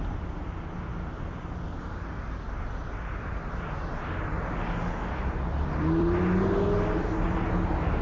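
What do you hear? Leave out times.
City street traffic: a steady rumble of passing vehicles.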